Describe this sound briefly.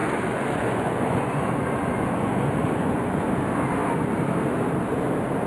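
Intercity passenger train's coaches rolling slowly past at close range: a steady, loud noise of steel wheels running on the rails.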